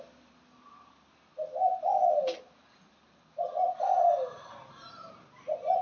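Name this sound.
spotted dove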